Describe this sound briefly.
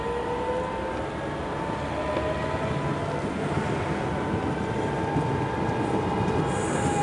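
NSB Class 73b electric multiple unit pulling out.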